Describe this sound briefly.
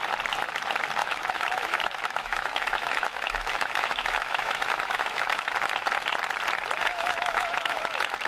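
A large audience applauding, dense steady clapping from many hands.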